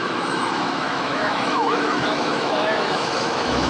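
Low, steady street traffic noise with a faint siren gliding up and down in the distance.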